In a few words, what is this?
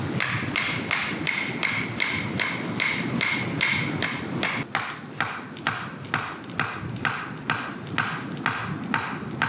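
hatchet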